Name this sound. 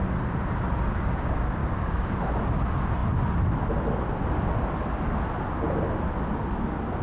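wind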